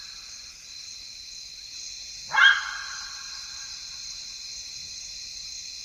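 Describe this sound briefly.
Side-striped jackal calling.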